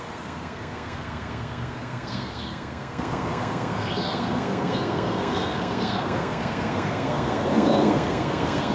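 Steady street traffic noise with cars passing, swelling twice in the second half. Short, high bird chirps sound over it now and then.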